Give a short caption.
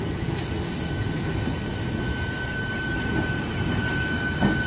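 Eastern Railway electric multiple-unit local train running past close by: a steady rumble of wheels on rail with a steady high-pitched whine and scattered clicks as the wheels cross rail joints.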